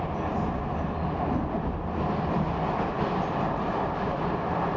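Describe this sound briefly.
Type V Vienna U-Bahn train running through a tunnel, heard from inside the car as a steady rumble.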